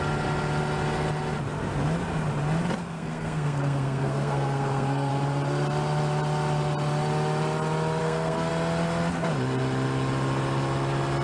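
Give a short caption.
Open-wheel single-seat race car's engine heard from the cockpit at full throttle.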